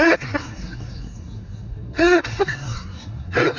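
Three short, high-pitched vocal calls, each rising and falling in pitch, over the steady low rumble of a city bus interior.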